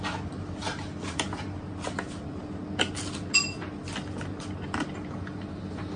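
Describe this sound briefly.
Light clicks and taps of hard plastic parts and a screw as a Karcher K4 pressure washer's handle is screwed into its socket by hand, with a steady low hum underneath.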